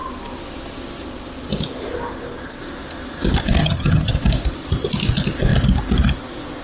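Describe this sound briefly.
Typing on a membrane keyboard.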